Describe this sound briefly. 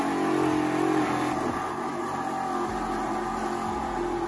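Cordless reciprocating saw cutting through the steel sheet-metal bedside of a pickup truck, running loud and steady.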